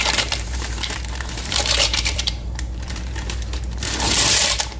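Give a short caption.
Plastic packet of dry penne crinkling, with scattered clicks and rattles of the hard pasta.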